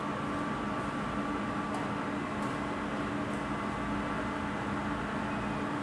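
Steady machinery hum with a few level tones running through it, like a ventilation fan or running machinery.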